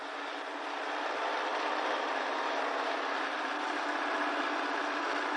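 A farm tractor's engine running steadily as it hauls a train of loaded cane wagons, growing a little louder over the first second as it approaches.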